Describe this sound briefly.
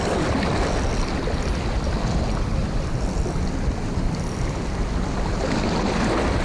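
Sea waves washing onto the shore.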